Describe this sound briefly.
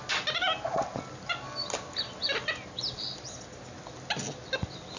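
Capuchin monkey giving short, scattered chirps and squeaks.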